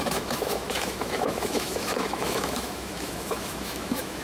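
Cardboard box flaps being opened and paper leaflets handled: a scatter of light taps, crinkles and rustles that thins out about halfway through and picks up again near the end.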